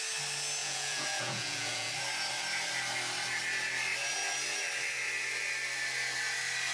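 Electric jigsaw cutting carbon fibre sheet, the motor running steadily under load as the blade rasps through the material, with a couple of brief dips in the motor's pitch.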